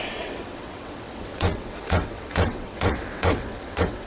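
A hammer tapping a steel chisel set in a cut groove on a seized, corroded screw in a bank of Kawasaki ZX-6R carburettors, to shock it loose. There are about six sharp metallic taps, roughly two a second, starting about one and a half seconds in.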